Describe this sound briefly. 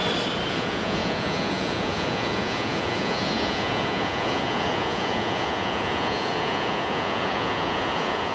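Light rail train leaving an underground station.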